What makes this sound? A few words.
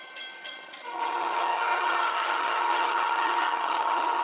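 train horn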